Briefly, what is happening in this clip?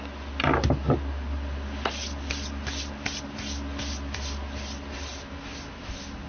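Small tools and metal parts knocked and set down on a wooden workbench, a quick clatter of knocks being the loudest.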